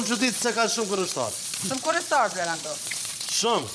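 Indistinct, muffled voices talking over a steady hiss.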